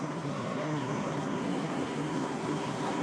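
A truck engine running steadily, with a faint thin steady tone over the noise.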